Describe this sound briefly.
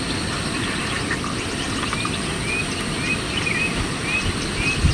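Countryside ambience: assorted birds chirping and calling over a steady background hiss.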